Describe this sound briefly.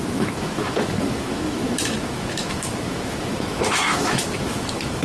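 Scattered light clicks and taps as a small Phillips screwdriver drives screws to fasten a laptop hard drive into an OWC Data Doubler bracket, with hands handling the drive and bracket.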